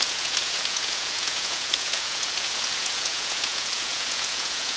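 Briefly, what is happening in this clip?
Steady rain falling on forest foliage: an even, bright hiss dotted with many small drop ticks.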